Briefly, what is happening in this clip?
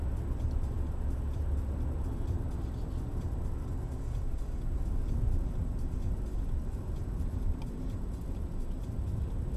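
Car driving at road speed, heard from inside the cabin: a steady low rumble of tyres and engine.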